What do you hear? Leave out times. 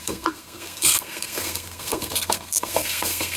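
Clicks and scrapes of a tape-wrapped flat screwdriver prying a plastic license plate lamp out of its recess, and of the lamp being handled.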